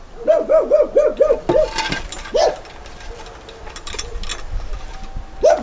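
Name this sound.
animal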